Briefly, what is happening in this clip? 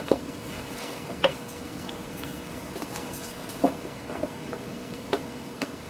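A few scattered, irregular light clicks and taps from handling small plastic paint cups, over a faint steady hum.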